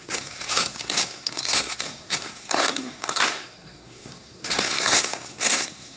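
Rustling and crinkling close to the microphone in irregular bursts, like plastic being handled, heaviest about four to five and a half seconds in.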